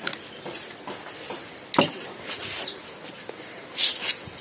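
Food preparation in a glass baking dish: faint clicks and light rustles as tomato paste is spooned in and spice sprinkled over it, with one sharp knock about two seconds in.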